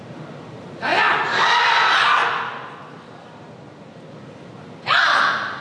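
Two loud, breathy human vocal bursts, a longer one about half a second in and a short one near the end, against a low hall background.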